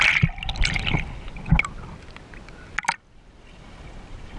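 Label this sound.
water splashing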